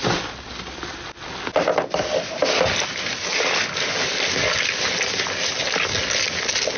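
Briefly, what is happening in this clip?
Fingers pressing and squishing slime: a few sharp wet pops.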